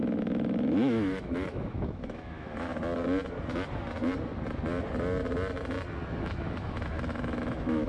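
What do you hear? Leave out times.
Dirt bike engine heard close from the rider's helmet camera, revving up and dropping back over and over as it is ridden along a rough dirt trail.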